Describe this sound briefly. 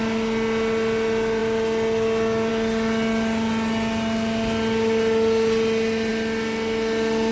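Hydraulic baler's power unit, an electric motor driving the hydraulic pump, running steadily with a constant pitched hum and its overtones.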